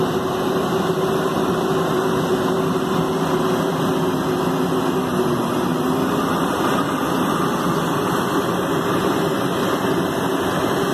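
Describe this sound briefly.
Challenger MT875E tracked tractor's diesel engine running steadily under load while pulling a tillage implement through the soil.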